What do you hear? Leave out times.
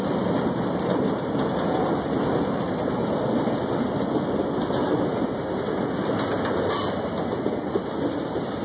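Freight cars rolling past at close range: the steady noise of steel wheels running on the rails, with occasional clicks standing out.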